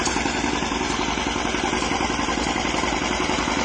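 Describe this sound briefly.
1948 John Deere B's two-cylinder engine running hard under load as it pulls.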